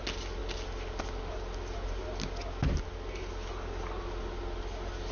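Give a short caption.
Tarot cards being handled over a tabletop.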